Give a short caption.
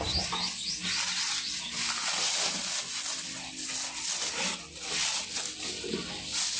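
Plastic bag and cling wrap crinkling and rustling as they are handled and pulled off an auger drill bit.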